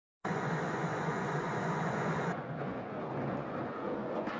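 Skateboard wheels rolling on concrete: a loud, steady rolling noise that starts abruptly, drops in level about two and a half seconds in, and has a few sharp clicks near the end.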